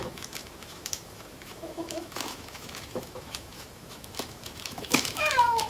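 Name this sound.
plastic bag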